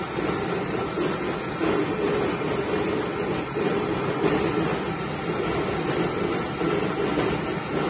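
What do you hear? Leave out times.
Mini rubber-roller rice mill running steadily under load, milling paddy into white rice, a constant mechanical hum with a dense rushing noise over it.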